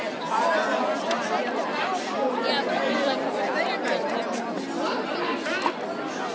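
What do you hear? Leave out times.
Large crowd chattering, many voices talking over one another at a steady level.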